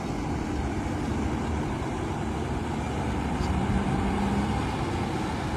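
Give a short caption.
Diesel engines of a New Holland 8070 combine harvester and a Ford 3610 tractor running hard under load as the tractor tows the combine out of soft ground.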